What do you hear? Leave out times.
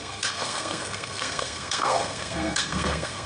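A metal ladle stirs cream into a mutton white karahi gravy in a karahi over a gas flame, with the gravy sizzling. The ladle scrapes and knocks against the pan several times.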